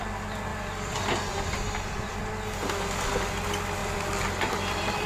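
Komatsu PC128UU excavator running steadily as it moves and works its boom and bucket, with a faint whine joining about halfway and a few short metallic clanks and squeaks.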